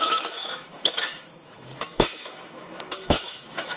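Hammer striking a centre punch into steel plate: sharp metallic strikes about once a second, each ringing briefly, with lighter taps between. This is marking out the hole centres on the plate before the holes are punched.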